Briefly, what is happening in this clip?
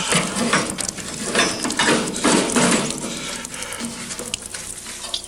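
Gasoline pouring and splashing from a fuel pump nozzle held to a man's mouth and over his face.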